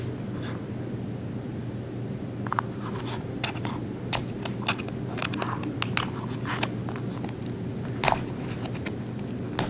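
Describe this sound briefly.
Plastic wrapping on a Mash'ems toy capsule being handled, torn and peeled off.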